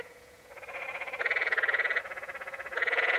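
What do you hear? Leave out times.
Canyon tree frogs calling in a chorus.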